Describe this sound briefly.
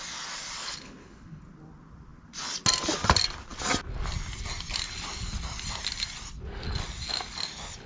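Aerosol spray paint can spraying onto a metal freight car, a hiss that starts and stops many times in short and longer bursts.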